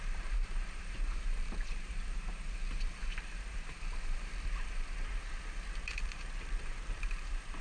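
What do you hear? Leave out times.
Wind buffeting the microphone on open water, a steady low rumble.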